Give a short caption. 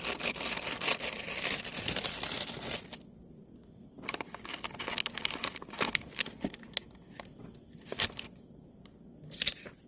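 Crinkly plastic-and-foil snack pouch rustling and crackling as it is handled and pulled from a gift box.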